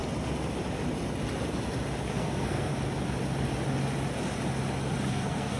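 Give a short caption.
Small fishing boat's engine, a steady low drone carried across the water, with wind noise on the microphone.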